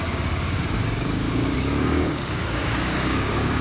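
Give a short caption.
A Bajaj Pulsar 180's single-cylinder engine running while riding, under a steady rush of wind and road noise.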